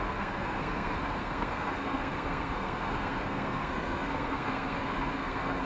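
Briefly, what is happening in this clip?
Steady airflow noise rushing past the cockpit of an Ikarus C42 microlight gliding with its engine off and propeller stopped.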